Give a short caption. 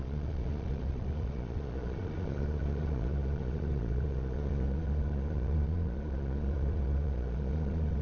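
Grumman Tiger's 180 hp piston engine and propeller, heard from the cockpit, running steadily on final approach to landing.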